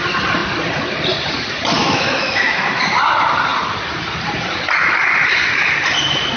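Badminton hall with a steady background hiss. A single sharp racket-on-shuttlecock hit comes about one and a half seconds in, then a sudden louder burst of noise about four and a half seconds in that fades over the next second or so.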